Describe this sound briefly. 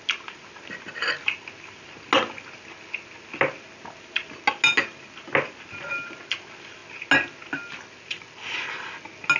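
Close-miked chewing and mouth sounds of a person eating rice by hand, with scattered small clicks.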